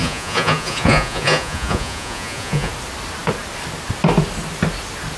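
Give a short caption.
Scattered clicks and metal knocks from a manual tire changer as its bar is levered around a motorcycle wheel to work the tire bead.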